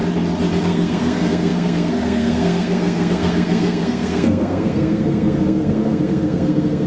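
Renault R.S. 01's twin-turbo V6 racing engine running at a steady idle, its note wavering only slightly.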